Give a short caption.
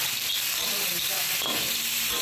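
Small snails stir-frying in hot oil in a wok: a steady sizzle, with a metal spatula repeatedly scraping and knocking against the pan as they are turned.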